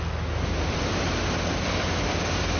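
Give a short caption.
Blizzard wind blowing across the camera microphone: a steady rushing noise with a low rumble.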